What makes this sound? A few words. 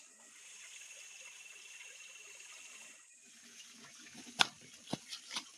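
stream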